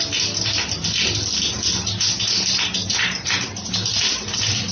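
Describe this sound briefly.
Rain falling, with many uneven sharp splashes of drops.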